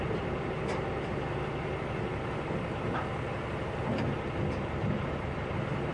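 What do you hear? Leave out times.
Heavy diesel truck engine running steadily while the steam locomotive frame is moved onto the lowboy trailer.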